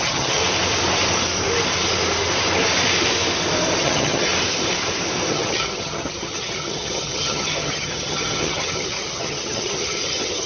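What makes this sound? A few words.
freight train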